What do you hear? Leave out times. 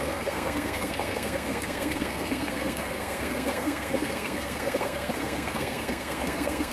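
A stream flowing and trickling, a steady water sound with no change through the stretch.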